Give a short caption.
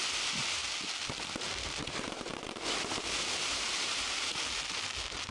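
Fireworks display heard at close range: aerial shells bursting and crackling in a rapid, continuous barrage of bangs and pops over a dense crackling hiss.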